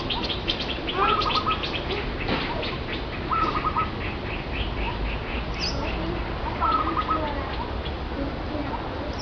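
Birds chirping: a short call of a few quick notes repeats about every three seconds, over a fast run of high chirps that fades out about halfway through, with a couple of single thin high chirps later.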